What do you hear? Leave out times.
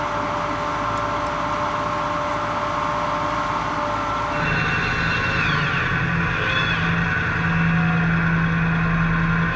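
Tracked rocket launcher on a Bradley-derived chassis (M270 MLRS) driving: steady engine and track noise with a high, even whine, changing character abruptly several times.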